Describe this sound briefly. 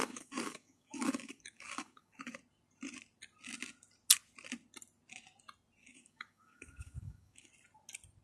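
Close-up crunching and chewing of Mamee Ghost Chili Pepper black crisps.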